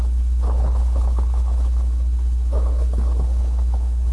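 Steady low hum, with the faint rustle and clicking of plastic-bagged model kit parts being handled in their cardboard box in two short spells, about a second in and about three seconds in.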